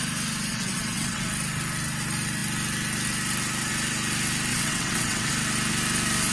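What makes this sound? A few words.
walking tractor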